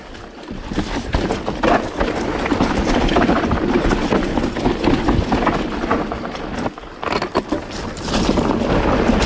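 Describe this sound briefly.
Mountain bike riding a rough trail section: tyres on dirt and rock with the bike rattling and knocking over the bumps, and wind buffeting the microphone.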